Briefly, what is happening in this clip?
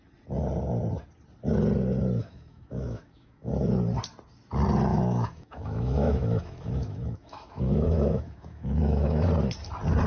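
Dogs growling in play.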